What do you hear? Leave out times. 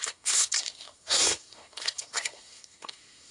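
A person eating hot instant noodles from a metal camping pot: chewing and biting.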